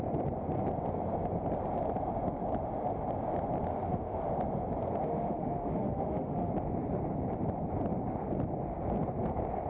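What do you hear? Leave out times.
Rushing wind on the microphone of a touring motorcycle on the move, with its engine running underneath.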